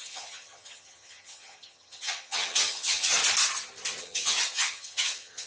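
A French bulldog moving about on a wire dog crate, making a run of quick, irregular scuffling noises from about one and a half seconds in.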